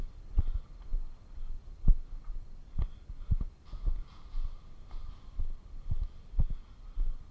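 Dull, low thumps at irregular intervals, roughly one or two a second, over a steady low hum: movement knocking against the microphone of a body-worn camera.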